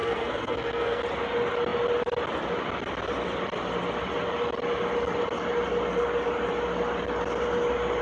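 Airport people-mover train running: a steady rushing rumble with a steady mid-pitched whine, joined by a lower hum about two and a half seconds in.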